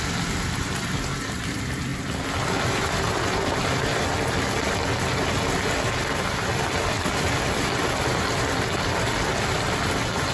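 Oyakodon broth of soy sauce, mirin and dashi simmering in a frying pan around chicken and setting egg: a steady crackling bubble and hiss that gets louder about two and a half seconds in.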